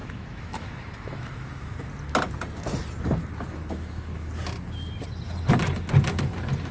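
The tilting hood of a Freightliner Cascadia semi truck being pulled forward and swung open: a few knocks and clunks, loudest in a cluster about five and a half seconds in, over a steady low hum.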